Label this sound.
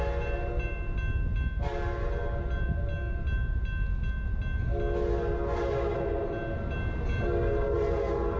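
train horn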